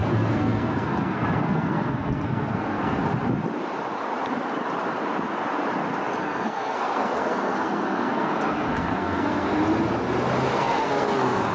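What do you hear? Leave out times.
Busy urban road traffic.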